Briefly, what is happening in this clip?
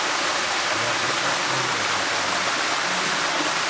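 Small waterfall splashing over a rock ledge into a pool below: a steady hiss of falling water.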